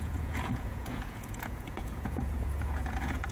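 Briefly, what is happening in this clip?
Giant freshwater mussels being taken out of a plastic bucket and set down on wet concrete.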